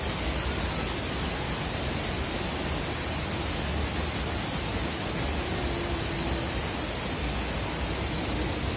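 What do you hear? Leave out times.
Steady rush of an artificial waterfall pouring down a rock face into a pond.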